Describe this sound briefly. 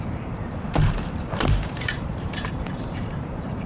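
Hatchet chopping at a thin branch held upright against a tree stump.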